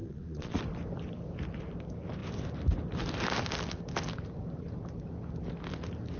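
Close crunching and crackling right at the phone's microphone, with one short, loud low thump about two and a half seconds in.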